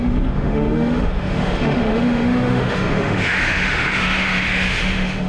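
Stunt car engine revving up and down, then tyres squealing on asphalt for about two seconds past the middle as the car slides.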